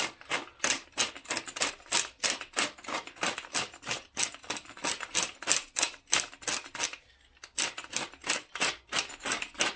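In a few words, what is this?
pepper mill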